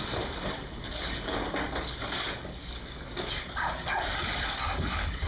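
Gift wrapping paper rustling and tearing in short, irregular crackles as presents are unwrapped.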